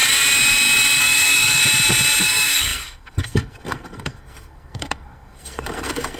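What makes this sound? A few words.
cordless screwdriver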